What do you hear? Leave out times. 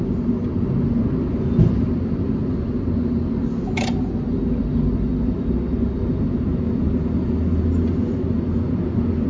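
A steady low rumble and hum, with a few faint, brief clicks scattered through it.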